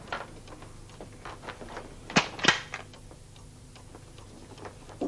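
Metallic clicks and clacks of a rifle's bolt being worked as the rifle is checked after failing to fire. A few light clicks come first, then two louder clacks about two seconds in and one more click near the end.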